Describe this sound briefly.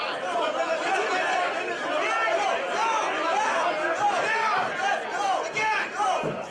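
Ringside crowd at a kickboxing bout, many voices talking and shouting over one another, with no single voice standing out.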